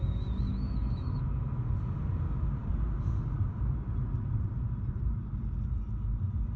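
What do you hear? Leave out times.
Steady low road and engine rumble of a Volkswagen Polo driving at speed, heard from inside the car's cabin.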